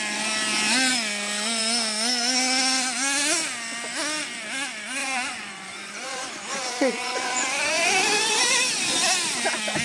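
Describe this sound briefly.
Small nitro engines of RC monster trucks running and revving up and down as the trucks drive, with one note holding steadier underneath.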